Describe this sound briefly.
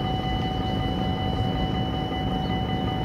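Dutch level-crossing warning bells ringing without a break, a steady high ringing over a low rumble, sounding the warning that a train is approaching while the barriers are down.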